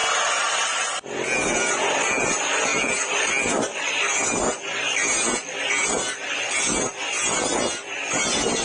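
Charcoal forge being fed air, with rhythmic whooshes a little more than once a second that fit a hand-pumped bellows while the steel leaf spring heats in the coals. Before the pumping starts there is about a second of steady hiss.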